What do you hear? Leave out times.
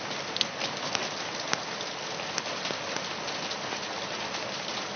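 Torrential rain pouring onto loose gravel stones: a dense, steady hiss with scattered sharper drop hits now and then.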